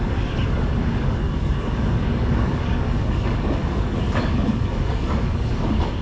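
Passenger train running slowly through a station yard, heard from an open coach door: a steady rumble of wheels on rail with a few sharp clicks as the wheels cross rail joints.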